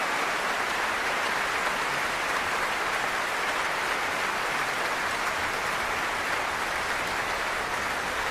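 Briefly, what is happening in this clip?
Large concert audience applauding steadily, a dense, even sound of many hands clapping.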